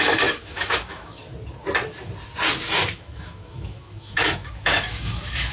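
Hand-handling clicks and knocks of small parts: a louder clatter at the start, then single sharp knocks about a second apart, with two more near the end.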